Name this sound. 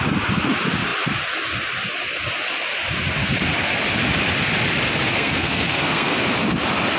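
ocean waves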